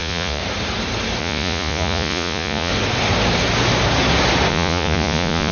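Fan of an air-resistance exercise bike whooshing steadily as it is pedalled and pushed hard, growing gradually louder as it spins up.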